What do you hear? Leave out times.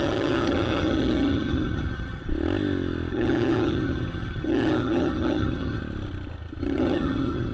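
Yamaha TT-R125 trail bike's small four-stroke single, with an FMF exhaust, revving up and easing off over and over as it is ridden over dirt.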